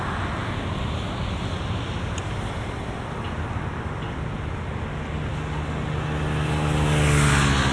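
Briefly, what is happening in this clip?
Steady road traffic from cars on the multi-lane avenue beside the path.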